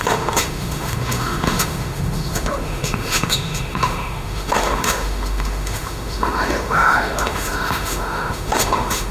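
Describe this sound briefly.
Tennis balls struck with rackets in a rally on a hard court.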